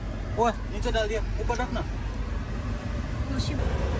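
Steady low rumble of road and engine noise inside the cabin of a moving five-door Mahindra Thar SUV.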